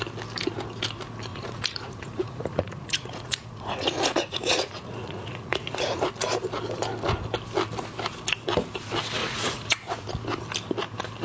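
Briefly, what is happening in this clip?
Close-miked eating of raw marinated shellfish: crunchy bites and wet chewing in irregular bursts. A steady low hum runs underneath.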